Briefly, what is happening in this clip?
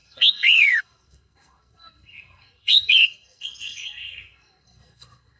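Female red-whiskered bulbul calling in breeding condition to draw a male, as the recording is billed.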